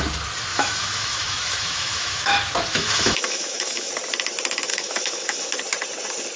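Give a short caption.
Ground meat sizzling in a frying pan while a wooden spoon stirs and scrapes it, with many sharp clicks of the spoon against the pan.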